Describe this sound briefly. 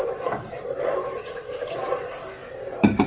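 Wooden spoon stirring and scraping against the bottom of a metal pot of thickening roux-and-milk sauce, in a steady run of rubbing strokes.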